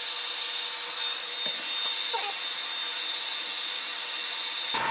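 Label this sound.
hairdryer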